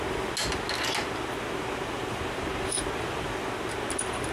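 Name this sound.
drill chuck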